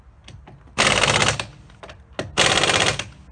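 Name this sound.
impact wrench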